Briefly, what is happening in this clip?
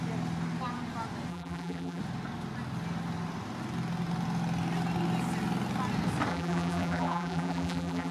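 Street ambience: a vehicle engine running with a steady low hum over traffic noise, with indistinct voices.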